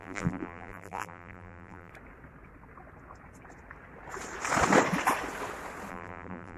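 Small waves washing against rocks at the shoreline, a steady rush, with one louder wave surging and breaking about four seconds in. A couple of faint knocks come near the start.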